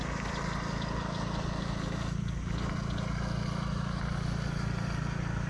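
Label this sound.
engine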